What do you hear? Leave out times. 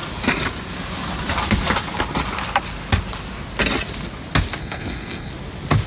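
A hand tool chopping again and again.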